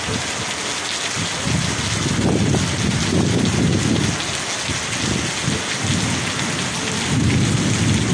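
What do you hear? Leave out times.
Heavy rain pouring steadily.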